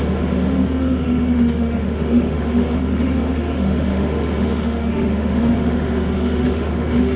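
Kubota SVL65-2 compact track loader's diesel engine and hydraulics running steadily under load during a grading pass over gravel, heard from inside the operator's cab.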